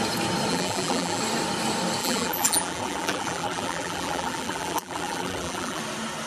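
Metal lathe running, its large four-jaw chuck spinning a compressor piston: a steady mechanical hum with a thin high whine. The whine drops out about five seconds in.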